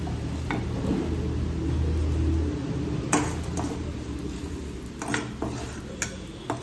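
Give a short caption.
A steel spoon scraping and clinking against a kadai and a plate as fried mussels are scooped out of the oil.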